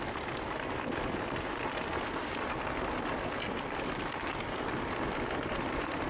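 Bicycle tyres rolling over a gravel path: a steady crunching hiss dotted with irregular small ticks of loose stones.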